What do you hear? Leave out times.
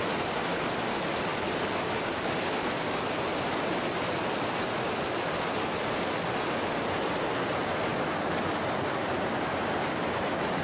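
Fountain water cascading and splashing into a stone pool, a loud, steady rushing.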